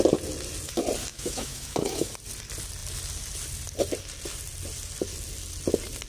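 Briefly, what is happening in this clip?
Onions, curry leaves and dried red chillies sizzling in hot groundnut oil in a large metal kadai. A perforated ladle scrapes and knocks against the pan at irregular moments as it stirs.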